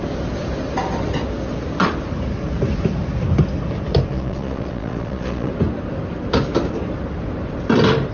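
Steel ladle clanking against a stainless steel bowl and wok while rice is scooped, a handful of sharp metal clanks with the loudest, longest clatter about eight seconds in, over a steady background rush.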